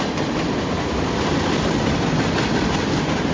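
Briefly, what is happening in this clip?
Freight cars of a CN freight train rolling past at close range: a steady rumble of steel wheels on rail with a running clickety-clack, swelling and easing slightly as different cars go by.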